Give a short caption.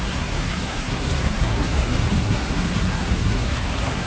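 Steady rain falling.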